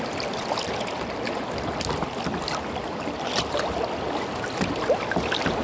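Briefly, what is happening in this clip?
Glacial river running over a shallow rocky riffle: a steady rush of water with many small close splashes and trickles.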